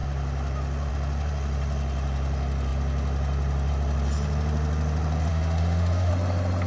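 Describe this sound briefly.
Komatsu D51PX bulldozer's diesel engine running steadily under load, its low note dipping briefly a few times as the machine works.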